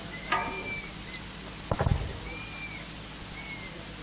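Two quick low thumps close together about halfway through, the loudest sound here, over faint short high chirps that recur every second or so.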